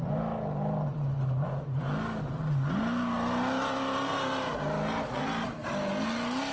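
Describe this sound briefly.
Off-road trophy truck engines revving hard and easing off, again and again, as the trucks race past one after another. The engine pitch rises and falls with the throttle.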